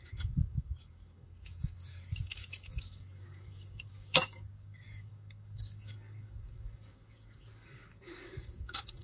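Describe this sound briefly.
Metal parts of a thresher's bearing assembly being handled by hand: scattered sharp clicks, clinks and knocks of a ball bearing and its square flange housing, with a few short scraping sounds. A faint steady low hum runs underneath.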